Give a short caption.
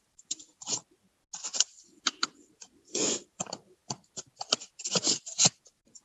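Chart paper being handled and worked by hand.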